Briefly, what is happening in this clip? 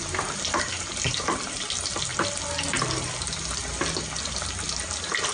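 Battered potato slices frying in a pan of hot oil: a steady sizzling hiss with scattered crackles and pops.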